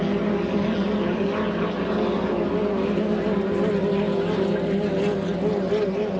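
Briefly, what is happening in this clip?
Engines of 2.5-litre class racing hydroplanes running at racing speed: a loud, steady engine drone whose pitch wavers slightly.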